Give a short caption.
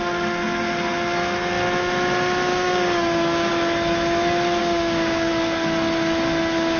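Electric motor and propeller of a Bixler 3 RC plane whining steadily in flight, recorded onboard with air rushing past.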